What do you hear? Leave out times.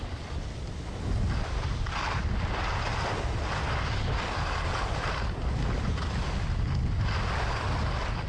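Wind buffeting the microphone during a ski descent, a heavy low rumble, under the hiss of skis on snow that swells and fades in repeated surges, one with each turn.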